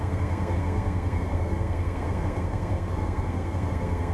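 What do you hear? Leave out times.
Cessna 172's piston engine and propeller running steadily in flight on approach, a constant low drone heard from inside the cabin.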